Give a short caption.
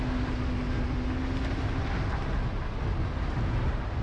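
A vehicle on the move: a steady low rumble of engine and road noise.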